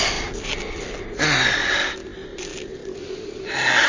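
A person's breathing after exertion: a few breathy gasps and sighs a second or two apart, one with a low falling voiced sound about one and a half seconds in.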